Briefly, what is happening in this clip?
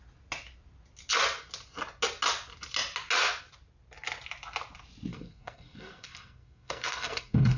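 Gift-wrapping paper and a plastic-packaged hairbrush being handled.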